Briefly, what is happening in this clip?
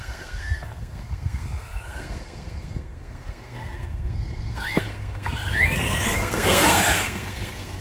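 Brushless motor of an Arrma Notorious RC truck (Spektrum Firma 4074 2050Kv on 6S) whining as the truck accelerates in bursts across grass, its pitch rising with each run.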